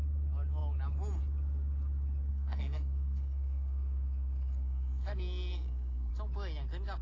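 Steady low drone of a Toyota van's engine and tyres heard from inside the moving cabin, with short bursts of voices over it.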